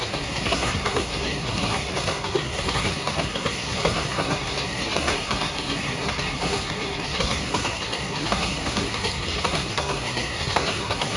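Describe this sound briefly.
A JR Freight container train's wagons rolling past, the wheels clicking over the rail joints. The sound is steady.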